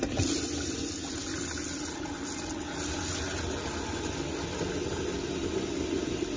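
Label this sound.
water tap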